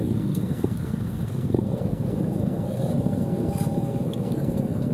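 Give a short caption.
Dirt bike engine running steadily while riding a rough trail, with the rattle and scrape of the bike over the ground.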